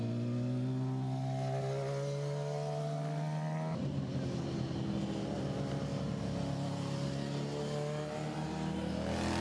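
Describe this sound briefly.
Sport motorcycle engines revving up and down through the gears as bikes ride one after another through a bend.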